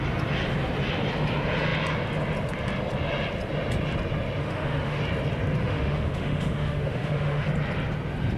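Fixed-wing airplane flying low overhead on its landing approach, its engines making a steady, continuous noise.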